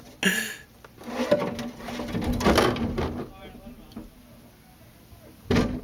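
Water from a garden hose spraying against a window screen, mixed with muffled shouting and laughter, with short loud bursts near the start and just before the end.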